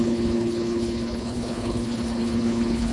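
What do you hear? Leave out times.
Hydraulic power unit of a scrap-metal baler running: an electric motor driving the hydraulic pump gives a loud, steady hum with a constant two-note whine.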